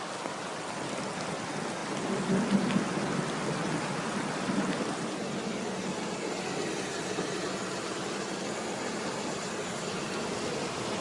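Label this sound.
rain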